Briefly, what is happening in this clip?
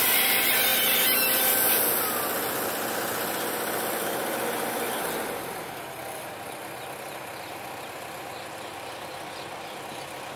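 Kobelco hydraulic excavator's diesel engine running loud and close.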